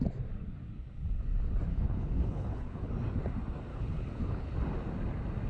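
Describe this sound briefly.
Strong wind buffeting the microphone.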